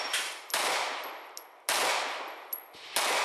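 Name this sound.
pistol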